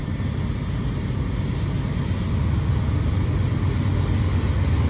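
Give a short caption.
BNSF freight train led by four GE diesel-electric locomotives (a Dash 9-44CW, an AC4400CW, an ET44C4 and an ES44AC) passing.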